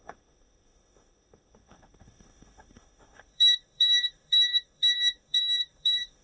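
Venlab VD-200 non-contact voltage detector, on its high setting, beeping six times at about two beeps a second as its tip sits in a live mains socket: it is detecting AC voltage. Faint handling clicks come before the beeps.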